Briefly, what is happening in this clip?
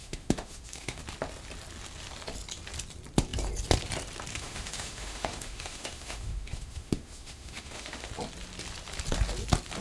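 Hands crushing and crumbling blocks of reformed gym chalk: a continuous dry crunching and grinding, with crumbs and powder falling onto the pile and a few sharper cracks as chunks break.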